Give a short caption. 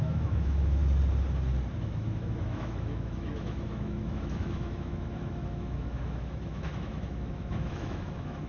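EMT Valencia city bus in motion.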